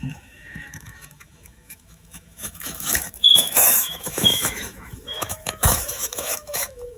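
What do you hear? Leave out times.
The paper facing being peeled by hand off a piece of corrugated cardboard: uneven bursts of ripping.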